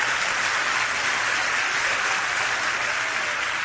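Concert audience applauding, a dense steady clapping that holds at full level throughout.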